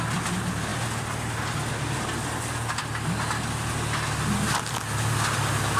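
Carnival horror train ride car rolling along its track, with a steady low hum, rattling and a few sharp clicks. The hum grows louder about five seconds in.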